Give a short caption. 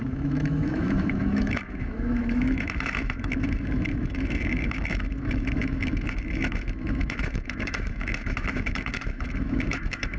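Electric scooter ride heard from a low-mounted camera.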